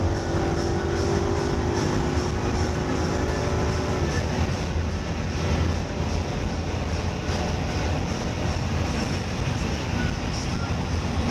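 Steady road, tyre and wind roar with the low hum of the 2016 Ford Mustang GT's 5.0-litre V8, heard inside the cabin while cruising at around 200 km/h in automatic Drive.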